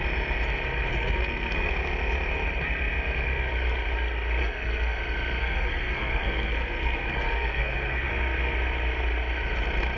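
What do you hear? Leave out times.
Honda CRF250 dirt bike's single-cylinder four-stroke engine running at road speed, under heavy wind rumble on the helmet-camera microphone.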